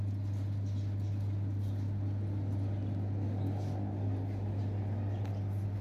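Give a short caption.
A steady low hum with faint scattered clicks.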